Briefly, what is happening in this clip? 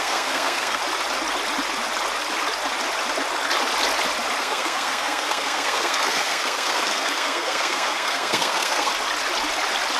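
Running water of a forest stream, a steady rushing and trickling with no break.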